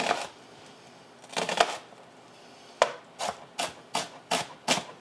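Chef's knife chopping a sweet onion on a plastic cutting board: two separate cuts, then from about three seconds in a quick run of strokes, roughly three a second.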